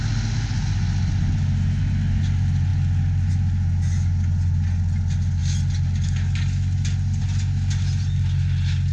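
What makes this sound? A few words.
engine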